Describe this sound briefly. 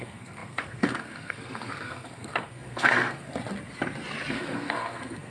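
Long metal ladle stirring thin dal in a large aluminium pot: irregular scraping strokes and clinks of metal on the pot's sides, with the liquid swishing.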